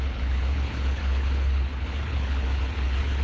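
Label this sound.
motorcycle engine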